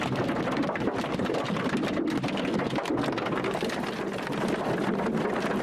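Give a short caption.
Hail falling hard: a dense patter of many small impacts.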